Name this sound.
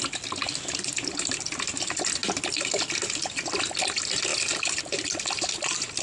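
pouring water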